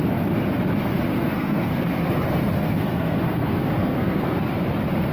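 Steady rush of a fast-flowing river, a dense, even low noise with no breaks, mixed with wind buffeting the microphone.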